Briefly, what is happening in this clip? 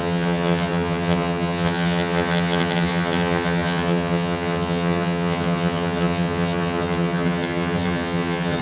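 Powered parachute's engine and propeller running steadily at cruise power in flight, a constant even drone that does not change in pitch.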